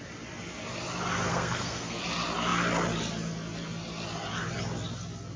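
A distant engine drone, swelling to its loudest one and a half to two and a half seconds in and then easing off, like a propeller aircraft passing over.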